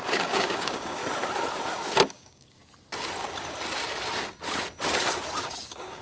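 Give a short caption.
Electric RC crawler's dual brushed motors and gear drivetrain whining as the truck drives over ice and through shallow water.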